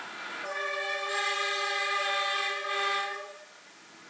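Train locomotive horn giving one long steady blast of about three seconds, starting under a second in and stopping shortly before the end.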